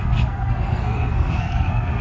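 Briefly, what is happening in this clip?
Oriole wooden pencil drawing a curved line on a small square of paper, a faint scratching, over a low steady background hum.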